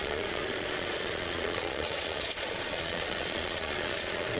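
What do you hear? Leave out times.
Caterpillar 312C hydraulic excavator running steadily as its bucket tears down a wooden building, with continuous crunching and cracking of splintering wood and debris over the engine.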